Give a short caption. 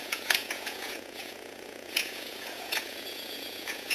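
Motorised Lego Technic walking robot clattering along.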